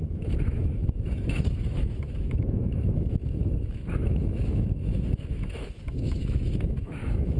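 Wind rumbling on a helmet-mounted action camera's microphone while skiing downhill. The skis hiss and scrape on the snow, with a brief scrape about once a second at the turns.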